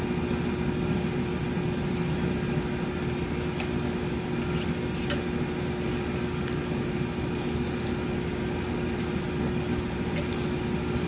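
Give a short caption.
Light rain falling, with scattered drops ticking sharply close by, over a steady low hum.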